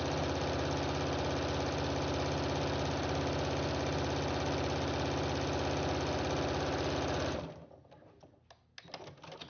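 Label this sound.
sewing machine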